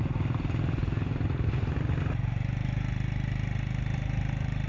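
Small motor scooter engines running close by. About two seconds in the engine note changes and settles into a steadier hum.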